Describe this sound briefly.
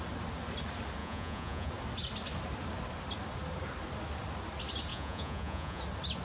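Blue tits calling: thin, high chirps scattered throughout, with four brief buzzy trills, over a faint low background rumble.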